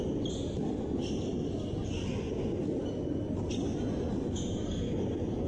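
Tennis ball being struck and bouncing on a hard court during a doubles rally, as a few sharp knocks over a steady low rumble. Several short high squeaks come and go through it.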